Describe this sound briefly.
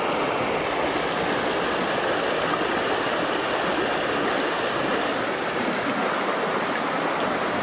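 Rain-swollen stream flowing steadily over rocks and stones.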